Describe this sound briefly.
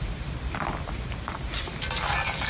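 Small cubes of solid soap clicking and rattling faintly as they are scooped from a bowl and dropped into a soap mould, in three short spells of light clatter, each with one sharper click.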